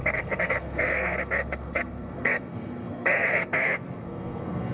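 Inside a Freightliner FL112 truck cab, the diesel engine runs steadily underneath. Over it the CB radio gives about a dozen choppy, broken bursts of static and garbled transmission, some very short and some about half a second long. The engine hum eases about two and a half seconds in.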